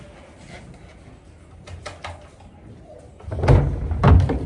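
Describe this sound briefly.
Light clicks and clinks of dog-food cans being handled at a counter.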